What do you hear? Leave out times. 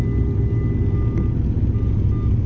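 Engine running with a steady low rumble.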